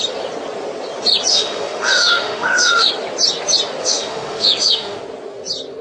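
Birds chirping in short, high, repeated calls over a faint steady outdoor background hiss.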